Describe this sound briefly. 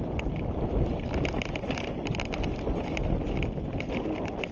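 Orbea downhill mountain bike descending rocky, leaf-strewn singletrack. Tyres crunch over dry leaves and rocks in a continuous rapid clatter, with the bike rattling over the bumps and a steady low rumble of wind on the microphone.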